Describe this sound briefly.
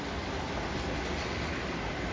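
City street traffic noise.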